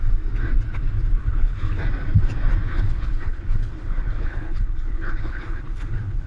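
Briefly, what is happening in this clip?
Wind rumbling across the microphone of a moving snowboarder, with the board's edge scraping over packed snow in hissing stretches. Three short knocks break through.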